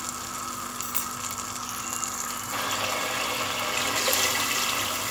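Fried spice masala sizzling gently in a pot; about three seconds in, a glass of water is poured into it, splashing and gushing into the hot masala.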